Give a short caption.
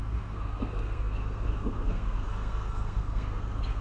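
Steady low rumble of engine and road noise heard inside the cabin of a 2008 Volkswagen Polo Sedan driving in city traffic.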